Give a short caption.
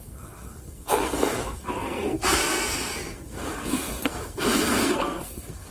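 A man breathing hard.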